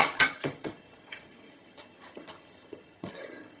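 Swingarm pivot bolt on a BMW F650 motorcycle being knocked home through the swingarm: four quick sharp knocks in the first second, each quieter than the last, then a few faint taps.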